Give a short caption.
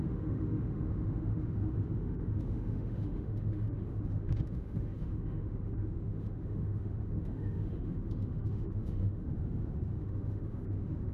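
Steady engine and road noise of a car heard from inside the cabin while driving: an even low rumble with a few faint ticks.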